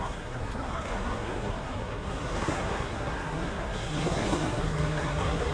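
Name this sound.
ocean waves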